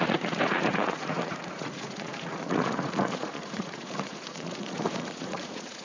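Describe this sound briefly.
Thunderclap.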